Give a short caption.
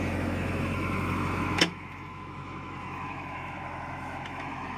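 Diesel engine of a JCB backhoe loader running hard while the machine works itself out of deep mud.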